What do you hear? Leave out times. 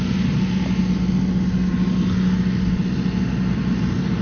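Steady running of a metal-melting furnace's burner: a constant rushing noise with a low hum that fades in and out.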